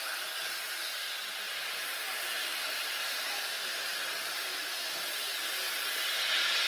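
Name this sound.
steam locomotive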